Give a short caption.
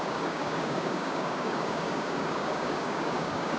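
River water rushing steadily, an even hiss with no pauses.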